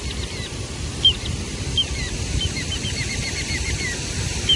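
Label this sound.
plover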